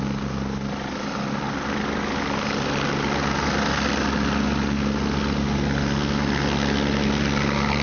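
Agusta A109 twin-turbine helicopter hovering low, then tilting nose-down and moving off just above the ground; its rotor and engines run steadily, with the sound growing somewhat louder toward the end.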